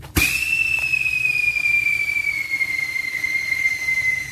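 Iyakin ('crybaby') whistling firecracker going off: it starts suddenly about half a second in and gives one long, loud, shrill whistle that sinks slowly in pitch.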